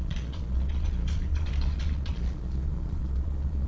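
Typing on a computer keyboard: irregular key clicks, thickest in the first couple of seconds and sparser after, over a steady low hum.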